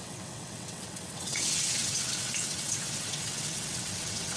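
Hot mustard oil in a kadai hissing faintly, then chopped onion dropped in about one and a half seconds in, setting off a loud frying sizzle with scattered pops.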